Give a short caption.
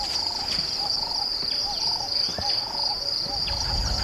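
Bush ambience.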